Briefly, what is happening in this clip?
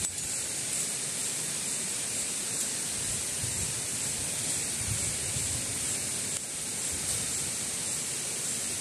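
A steady rushing hiss, with light scrapes and clicks of a small shovel digging into soil.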